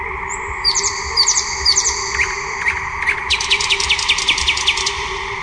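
Songbird singing: a few short, high whistled phrases with quick sweeps, then a fast run of about a dozen downward-sweeping notes, roughly eight a second, in the second half. A faint steady hiss and hum lie underneath.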